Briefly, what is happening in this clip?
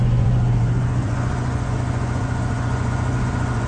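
Case Steiger Quad Track tractor's diesel engine running steadily in low gear up a steep hill, with a deep, even hum.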